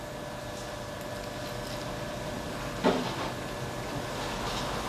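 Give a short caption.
A steady background hum with a faint held tone, like a ventilation or air-conditioning unit.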